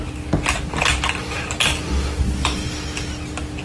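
Metal scissors clicking and tapping lightly against the metal contacts of a toy conductivity tester: a handful of faint, irregular clicks, the sharpest a little under two seconds in.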